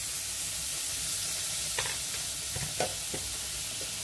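Butter sizzling and frying in a hot metal pan, a steady hiss, with a fork clinking against the pan a few times in the second half.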